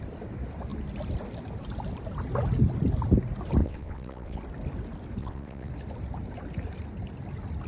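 Small lake waves lapping and washing onto a sandy shore, the splashes loudest about two to three and a half seconds in.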